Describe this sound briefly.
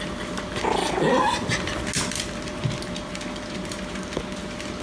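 Dog whines.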